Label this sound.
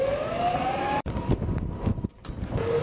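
golf cart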